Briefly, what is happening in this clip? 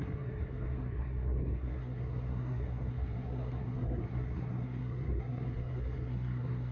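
ET122 diesel railcar running along the line, heard from inside the driver's cab: a steady low engine drone mixed with wheel-on-rail rumble.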